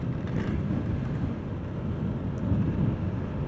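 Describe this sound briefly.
Steady low rumble of a motorcycle riding at road speed: wind rush over the on-board camera microphone mixed with engine and tyre noise.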